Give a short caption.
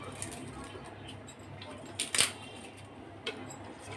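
Whole spices dropped by hand into an aluminium pot of oil.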